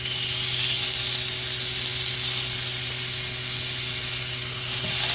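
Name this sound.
sizzling food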